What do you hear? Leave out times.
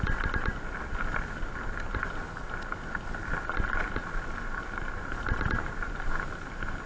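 Haibike Sduro FullSeven LT electric mountain bike being ridden over a rough lane and onto gravel.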